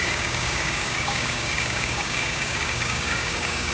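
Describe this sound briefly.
Pool waterfalls running: a steady sound of falling, splashing water.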